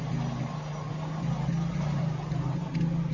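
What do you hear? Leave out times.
A car tyre rolling over and crushing small objects.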